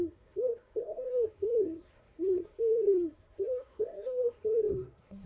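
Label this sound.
pigeon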